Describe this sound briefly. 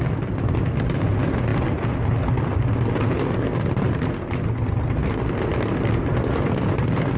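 A large fireworks display going off in a dense barrage: many bangs overlapping one another without a break.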